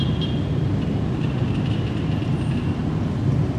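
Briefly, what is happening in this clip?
Steady low outdoor rumble.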